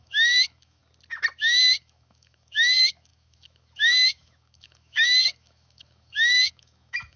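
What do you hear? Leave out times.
Grey francolins (desi titar) calling.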